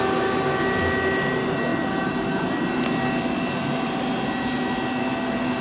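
Femco Durga 25-E CNC turning center running under power: a steady mechanical whine made of several held tones. The mix of tones shifts slightly about a second in.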